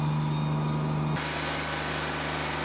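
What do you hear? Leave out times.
Wood-Mizer LT40 Wide band sawmill running under load, its engine droning steadily while the band blade saws along a log.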